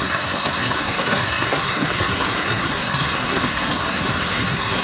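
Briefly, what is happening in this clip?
Motorcycle engine running steadily under way, mixed with a continuous rush of wind and road noise.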